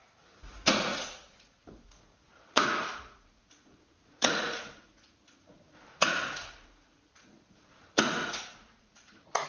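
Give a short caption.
Hand staple gun fastening a wool carpet pad to the subfloor.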